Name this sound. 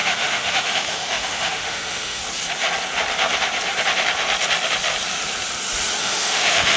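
hose spray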